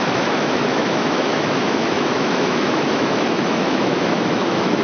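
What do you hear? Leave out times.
Steady rush of fast-flowing water from a spring-fed stream.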